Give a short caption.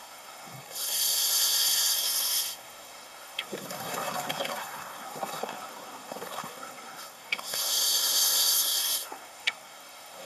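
Scuba diver breathing through a regulator underwater: a softer hiss on each inhale.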